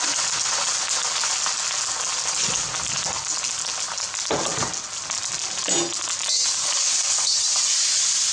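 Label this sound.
egg frying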